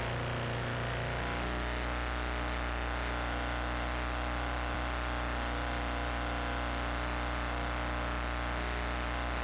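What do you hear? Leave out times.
Predator 212cc single-cylinder engine, mounted inboard in a canoe, running loud and steady at a constant speed.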